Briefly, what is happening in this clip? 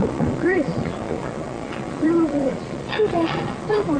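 Indistinct voices of people talking, with a few short, sharp clicks or knocks scattered among them.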